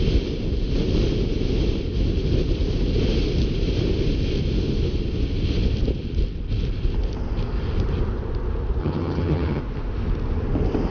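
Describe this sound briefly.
Wind buffeting the microphone of a camera mounted outside a moving pickup truck: a loud, steady rumble.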